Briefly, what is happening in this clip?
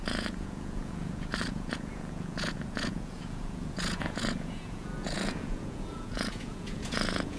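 Domestic cat purring steadily.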